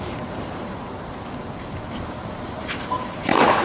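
Hushed tennis stadium, then a tennis racket striking the ball hard on a serve about three and a half seconds in, a single sharp crack, with a faint tick or two just before it.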